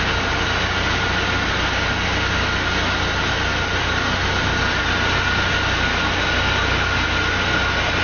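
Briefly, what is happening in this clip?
Large vertical band saw mill running steadily without a log in the cut: an even machine hum with a steady high whine.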